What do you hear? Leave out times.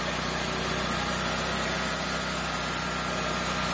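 Wood-Mizer LT40HD G25 bandsaw mill's gas engine running steadily with the band blade turning, slicing a thin venison steak.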